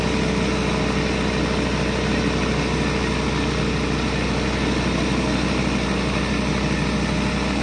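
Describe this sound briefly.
Pressure washer engine running steadily.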